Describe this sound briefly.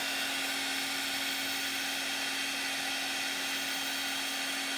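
CNC milling spindle running steadily with a small end mill cutting a cane reed blank: a continuous motor whine over the noise of the cutter in the cane.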